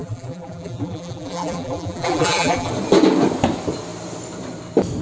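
Loose objects and fittings rattling and clattering inside a ship's cabin as the ship rolls in a storm. It is fairly quiet at first, then turns into a run of clattering knocks about two seconds in, with the loudest strikes just past the middle and one sharp knock near the end.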